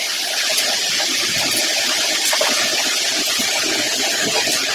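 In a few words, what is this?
wall bracket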